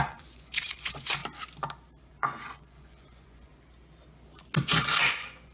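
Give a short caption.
Chef's knife slicing through an onion on a wooden cutting board.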